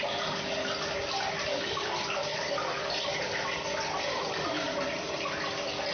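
Aquarium water trickling and dripping steadily, with a faint steady hum underneath.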